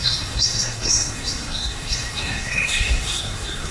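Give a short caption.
Forest birds calling: a dense, overlapping string of short, high chirps and whistles.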